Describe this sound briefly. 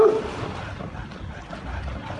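A tiger splashing hard through shallow pool water.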